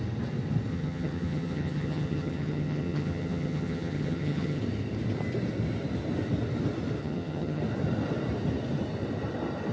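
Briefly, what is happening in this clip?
Amtrak ALC-42 Charger diesel-electric passenger locomotive passing, its engine drone fading as it moves away.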